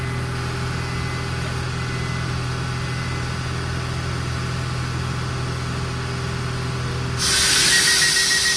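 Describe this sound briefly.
Interior of a Z 20900 electric multiple-unit train.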